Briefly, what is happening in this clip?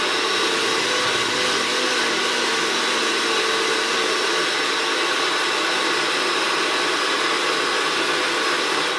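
Electric countertop jug blender running steadily at speed, mixing a thick fruit-and-vegetable smoothie.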